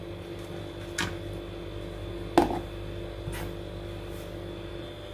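A few light clicks of the blue plastic lid being fitted and pressed onto a steel mixer-grinder jar, three times, the second the loudest, over a faint steady hum. The grinder motor itself is not running.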